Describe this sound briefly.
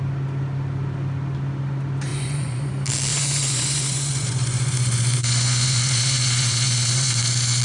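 TIG welding arc on polished metal tubing.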